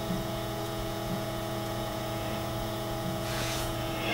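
Steady low hum with several faint steady whine tones from the running TRS-80 Model 4P, its cooling fan and floppy drive motor turning during the RAM test. A brief rustling noise comes near the end.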